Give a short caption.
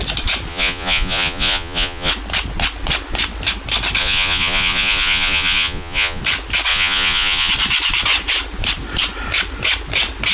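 A small leather washer being hand-sanded against a sanding block to smooth its cut edges: quick, repeated rasping strokes, at times louder and brighter.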